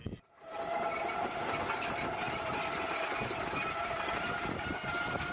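Tracked MUTT unmanned ground vehicle driving over dirt. Its drive gives a steady whine and its tracks a rapid clatter, starting just under half a second in after a short noise and a brief break.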